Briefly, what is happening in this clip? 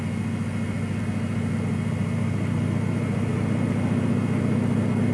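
Single-engine floatplane's engine and propeller droning steadily as it comes in low to land, growing louder as it approaches.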